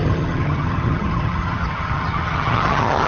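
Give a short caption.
Road traffic heard from inside a vehicle.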